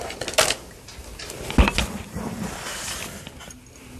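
Damp potting soil being scooped with a mug and tipped into a cut-open plastic jug: a few sharp knocks and scrapes, one dull thump about one and a half seconds in, then soft rustling of soil.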